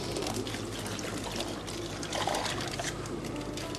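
Water steadily pouring and trickling out of a plastic fish bag into a plastic bucket of water.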